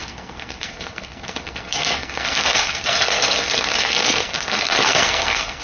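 Plastic bag crinkling and rustling in irregular bursts as a part is handled inside it, busiest from about one and a half seconds in.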